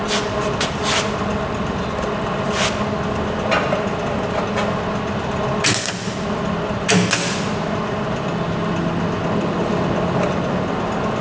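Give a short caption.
Steady workshop background with scattered small handling clicks.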